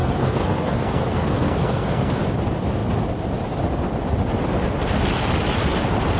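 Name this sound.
wind noise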